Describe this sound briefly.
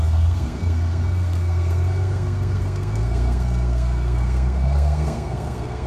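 Maserati Levante SQ4's twin-turbo V6 idling.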